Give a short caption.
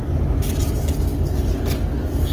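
Trading cards being handled and slid through the hands, making a few faint soft clicks and rustles, over a low steady background hum.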